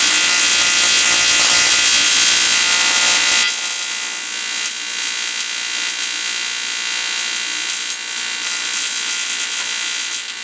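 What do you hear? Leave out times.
AC TIG welding arc on aluminium.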